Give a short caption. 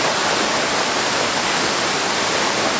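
Waterfall spilling onto rock ledges: a steady, even rush of falling water.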